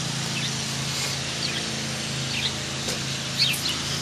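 Steady low engine hum with a few short bird chirps over it.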